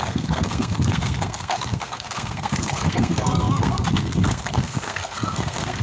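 Hooves of several horses walking on a gravel road, a steady, overlapping jumble of clip-clops.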